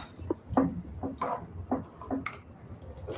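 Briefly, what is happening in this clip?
Food-packing handling sounds: plastic bags rustling and short clicks and clinks of a spoon and containers, in scattered bursts.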